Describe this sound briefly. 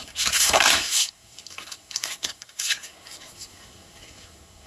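Tarot cards being shuffled and handled.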